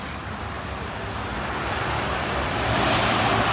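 A road vehicle passing on the street, its noise swelling to a peak near the end, over steady outdoor traffic hum.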